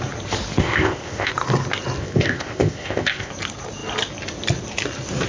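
Fuchka (pani puri) being eaten: crisp puri shells bitten, crunched and chewed, with a run of small, irregular crackles and clicks.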